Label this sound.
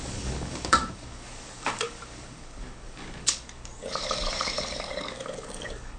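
bong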